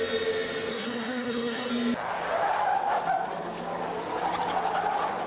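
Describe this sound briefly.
Van de Graaff generator running with its drive motor and belt, a steady electrical hum with a faint hiss, while it lights a fluorescent tube held near its sphere.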